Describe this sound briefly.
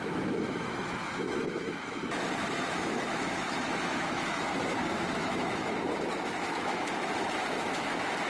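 Kubota DC-105X combine harvester running while it cuts and threshes rice: a loud, steady mechanical din of engine and machinery.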